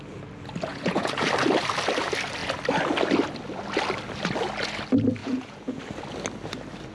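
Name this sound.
fish splashing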